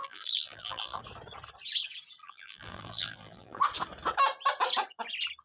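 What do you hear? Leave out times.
A flock of budgerigars chattering and chirping, many short high calls overlapping.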